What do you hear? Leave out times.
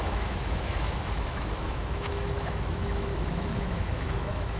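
A horse's hooves striking a sand arena surface as it is ridden.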